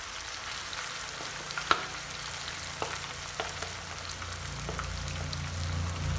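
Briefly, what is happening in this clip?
Marinated chicken pieces shallow-frying in a little hot oil, a steady sizzle.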